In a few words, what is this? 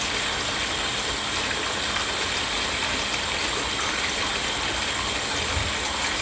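background noise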